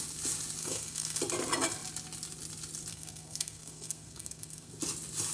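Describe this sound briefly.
Pancakes sizzling in a hot griddle pan while a fork stirs and scrapes scrambled eggs in a skillet, with small clicks of metal on the pan.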